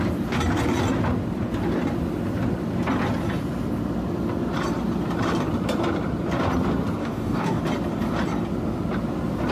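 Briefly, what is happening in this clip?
Two JCB 3DX backhoe loaders' diesel engines running steadily under load, with frequent clanks and knocks as their backhoe buckets dig into and break up the concrete and rubble of the bridge.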